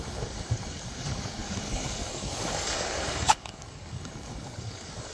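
Wind buffeting the microphone over breaking sea waves, with one sharp click about three and a half seconds in.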